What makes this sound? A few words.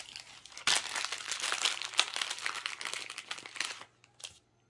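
wrapper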